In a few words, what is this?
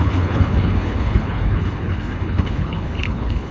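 cat chewing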